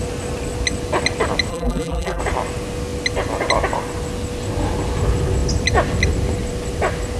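Vervet monkeys giving short barking alarm calls, each falling in pitch, repeated at irregular intervals: their alarm at a leopard moving nearby. Sharp high chirps are mixed in.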